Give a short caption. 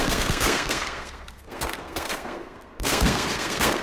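Bursts of automatic gunfire mixed with single shots over a low rumble.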